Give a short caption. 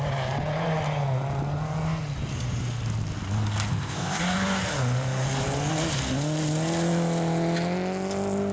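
Rally car engine revving hard on a gravel stage, its pitch climbing and dropping again and again through gear changes and lifts for corners.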